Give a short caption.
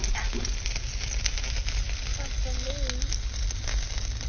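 Scallops in their half shells sizzling on hot campfire coals, the butter melting and bubbling inside each shell like a little pan, with frequent small pops and crackles.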